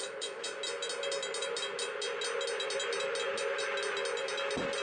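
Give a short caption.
Pere Marquette 1225, a 2-8-4 Berkshire steam locomotive, blowing its steam whistle in long, drawn-out blasts on approach to a grade crossing, over the crossing bell ringing rapidly.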